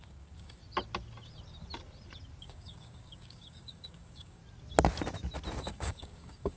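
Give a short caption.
Eight-day-old silver laced Wyandotte chicks peeping: many short, high chirps in quick clusters, with a few sharp knocks and some rustling.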